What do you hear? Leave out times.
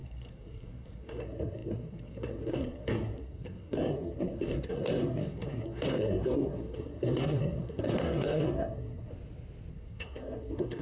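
Keys jingling and a padlock being worked open on a metal door hasp, with short clicks and rattles.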